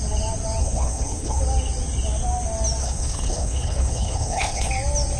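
Outdoor chorus of crickets or other insects shrilling steadily, with a few short bird chirps. Brief splashes and knocks of water near the end.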